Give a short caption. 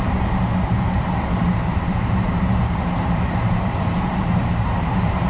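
JR West 223 series 2000 electric train running at a steady pace, heard from inside the car: an even rumble of wheels and bogies on the rail.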